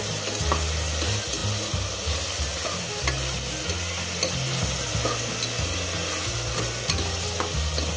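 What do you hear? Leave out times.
Chopped onions, bay leaves and curry leaves sizzling in hot oil in a pot while being stirred with a slotted spatula.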